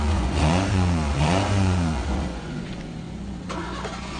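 Maruti Alto's small three-cylinder petrol engine blipped through about three quick revs, then settling back to a steady idle about halfway through. The exhaust is through the stock silencer, which the mechanic says gives a slight sound variation.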